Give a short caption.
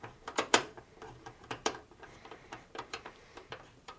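Screwdriver turning screws into the steel drive bay of a PC case.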